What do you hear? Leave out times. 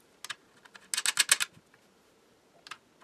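Small metal hardware being fitted and tightened onto a radio panel with hand tools on a workbench.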